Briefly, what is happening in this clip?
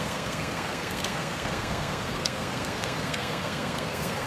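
Steady outdoor background hiss.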